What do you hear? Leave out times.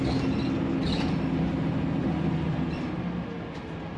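Interior ride sound of a Mercedes-Benz Conecto G articulated bus with its rear-mounted CNG engine: a steady engine and drivetrain hum with a few light rattles of interior fittings.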